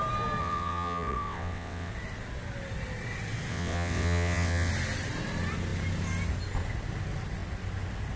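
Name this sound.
fireworks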